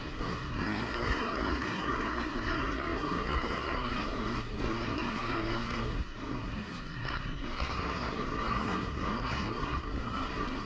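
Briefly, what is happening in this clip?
Dirt bike engines running as the bikes ride a sandy trail, the rider's own engine close by and its pitch rising and falling with the throttle.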